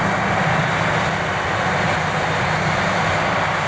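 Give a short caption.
Claas Jaguar 980 forage harvester chopping maize, its V12 diesel and chopper drum running loud and steady under load.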